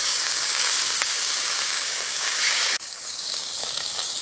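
Whole fish sizzling as they fry in hot mustard oil in a kadai, a steady crackling hiss. The sizzle drops suddenly to a quieter level about two and a half seconds in.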